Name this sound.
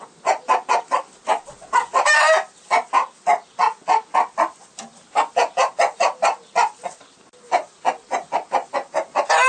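chicken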